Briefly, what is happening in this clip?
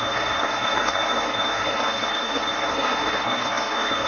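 Motor-driven high-speed headstock on a Myford lathe running steadily in reverse, its belt and spindle turning, with a steady high-pitched whine over the running noise.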